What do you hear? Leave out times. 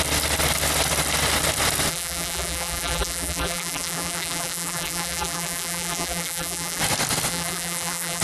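Flatbread dough frying in hot vegetable oil in a pan: a steady sizzle with many small pops and crackles from the oil.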